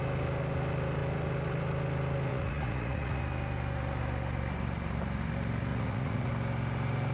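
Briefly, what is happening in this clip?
Triumph Speed Twin 900's parallel-twin engine under way, its pitch climbing as it accelerates.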